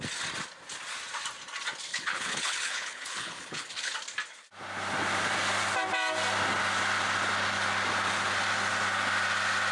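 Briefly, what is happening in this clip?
Loram shoulder ballast cleaner running.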